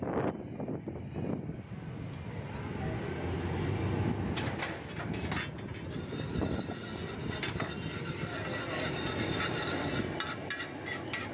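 Metal spatula scraping and tapping on a large flat griddle (tawa), stirring chopped onion and chillies, with repeated scrapes and clicks from about a third of the way in. Under it, a steady dense rumble.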